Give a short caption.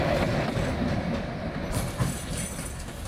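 Passenger coaches rolling past on jointed track with a rhythmic clickety-clack, fading as the train draws away.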